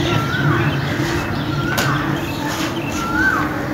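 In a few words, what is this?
bird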